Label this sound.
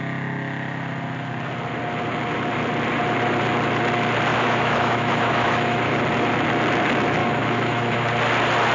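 airboat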